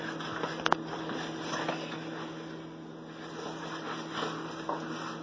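Steady low electrical hum, with faint rustles of a paper flour bag as flour is poured and a sharp light tap with a brief ring about half a second in.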